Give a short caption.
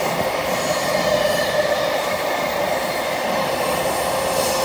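A freight train hauled by a JR Freight ED76 electric locomotive passing at speed: a loud, steady rolling rumble of wheels on rail as the long string of container wagons goes by, with a few brief high-pitched wheel squeals.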